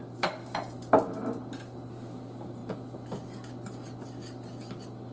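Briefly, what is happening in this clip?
A spoon stirring sauce in a stainless steel skillet and clattering against the pan.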